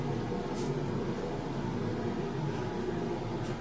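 Tarot cards being shuffled by hand: a steady, dense rustle of many small clicks that fades out just after the end.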